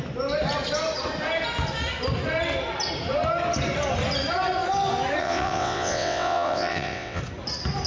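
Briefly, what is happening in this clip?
A basketball game in a gym: a ball bouncing on the hardwood court, with many voices of players and spectators calling and talking throughout.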